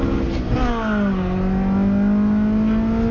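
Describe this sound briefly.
Modified Honda Civic's 1.5-litre D15 VTEC four-cylinder pulling hard under acceleration, heard from inside the cabin.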